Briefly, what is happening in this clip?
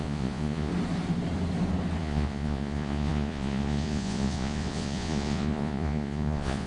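Running noise inside an O-Train Confederation Line light rail car at speed: a steady low rumble of wheels on the rails.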